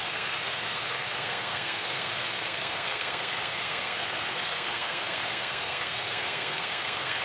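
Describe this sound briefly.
Black Linn Falls pouring over a rock ledge into a pool: a steady rush of falling water.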